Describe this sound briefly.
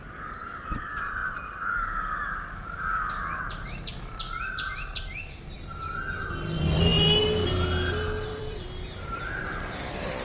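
Outdoor bird calls.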